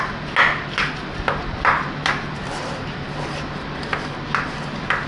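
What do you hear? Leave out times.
Metal spoon clinking and scraping against a stainless steel bowl at irregular intervals while a mashed chickpea and onion mixture is stirred, a few strikes ringing briefly, over a faint steady low hum.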